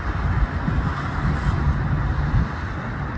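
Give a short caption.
Vehicle engines and traffic running: a steady low rumble under a continuous hiss.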